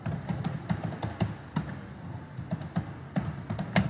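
Computer keyboard typing: a quick, uneven run of faint keystrokes.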